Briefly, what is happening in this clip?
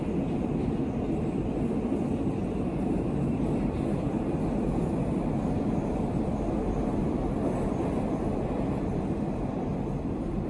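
Minsk Metro train running between stations, heard from inside the carriage: a loud, steady noise of wheels on rails and motors.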